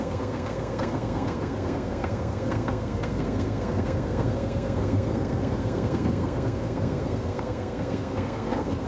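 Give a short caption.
The miniature railway train 'Winston Churchill' running: a steady low engine drone with wheel and rail noise, heard from an open carriage behind the locomotive, with a few faint clicks.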